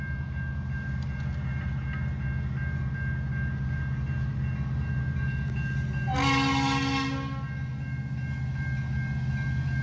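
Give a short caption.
Freight train rolling past with a steady low rumble.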